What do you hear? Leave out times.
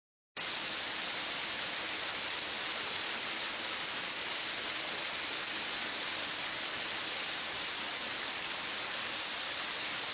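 Small waterfall pouring over mossy boulders into a pool: a loud, steady rush of water.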